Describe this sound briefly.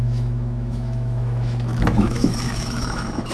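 Steady low electrical motor hum in a small tiled room.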